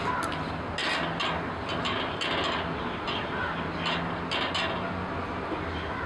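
Cauliflower slices being pressed and moved by hand in a hot, oiled steel frying pan on a charcoal grill: a hiss of sizzling oil, broken by about ten sharp clicks and knocks of the florets and pan, the loudest a second and a half to a second in.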